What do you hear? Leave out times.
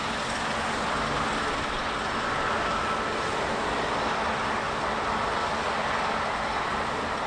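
New Holland CR combine harvesters working in standing rapeseed, with their engines, headers and threshing gear running. The result is a steady, even machine noise with a faint steady whine.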